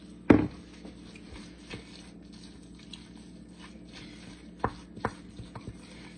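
A vinegar bottle set down on the table with one loud knock about half a second in, then a wooden spoon stirring and mashing a thick sardine mixture in a glass bowl, clicking against the bowl a few times.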